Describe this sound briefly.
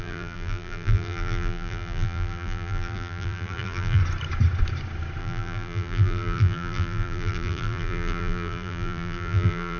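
Motocross bike engine running under load on bumpy grass.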